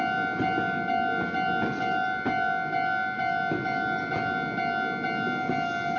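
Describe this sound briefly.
A Japanese level-crossing warning bell rings steadily in two tones throughout. A Meitetsu electric commuter train passes over the crossing.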